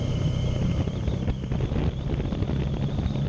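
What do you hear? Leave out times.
Motorcycle engine running while being ridden, loud and continuous.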